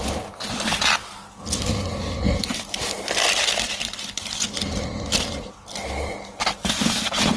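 Gritty cactus potting mix of gravel, clay balls and coco peat crunching and rustling in uneven bursts as small square plastic pots are pushed and shuffled into it by hand, with a sharp click about half a second in.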